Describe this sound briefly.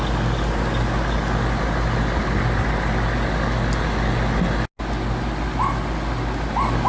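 Kindling fire of sticks and dry leaves burning in a small charcoal grill, with a few faint crackles over a steady low rumble.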